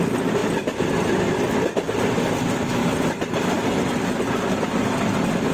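Railway motor trolley running along the track: a steady engine and wheel noise on the rails, with a few faint clicks as the wheels pass rail joints.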